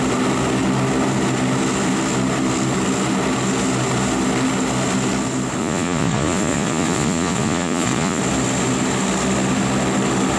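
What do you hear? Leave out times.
Convair 580's Allison 501 turboprop engines running as the aircraft taxis: a steady propeller drone with a high turbine whine.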